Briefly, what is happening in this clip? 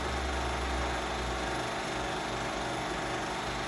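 Film projector running.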